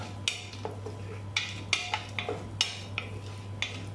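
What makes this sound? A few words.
spoon stirring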